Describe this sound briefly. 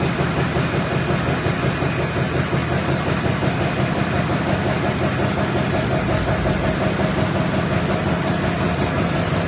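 High-speed die cutting machine running steadily while it cuts label stock: a fast, even mechanical chatter with a steady hum under it.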